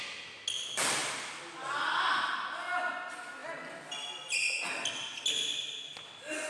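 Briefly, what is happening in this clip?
Badminton rackets smacking a shuttlecock.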